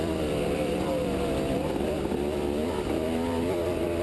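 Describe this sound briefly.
Off-road dirt bike engine running under way on a rough trail, revs rising and falling constantly with the throttle.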